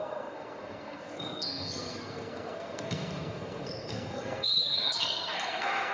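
Basketball bouncing on a hardwood gym floor over indistinct crowd chatter echoing in the hall, with short high squeaks about two seconds in and again near the end.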